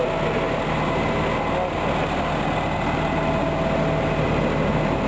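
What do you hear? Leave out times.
Fire engine idling close by: a steady, loud engine noise with a constant low hum that does not change.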